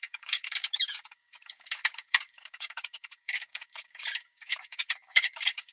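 Rapid, irregular squeaks of plastic rubbing plastic: PTFE thread-seal tape being wrapped onto a PVC male adapter, and the taped threaded PVC fitting being twisted together.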